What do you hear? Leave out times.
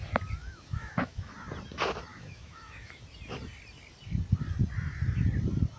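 Various birds calling in short, scattered calls and chips, with intermittent low rumbling on the microphone.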